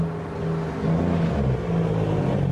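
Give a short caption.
Heavy diesel semi truck engine revving hard as the truck launches from the drag-race start. Its low drone steps up and down in pitch several times as it pulls away.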